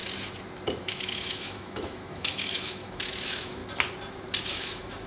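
Small knife slicing through a crisp unpeeled apple held in the hand, short scraping cuts, with a few light clicks as slices and knife touch a ceramic plate.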